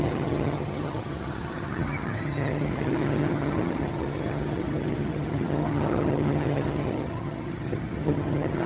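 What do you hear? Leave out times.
Small sea waves breaking and washing up over a pebble beach.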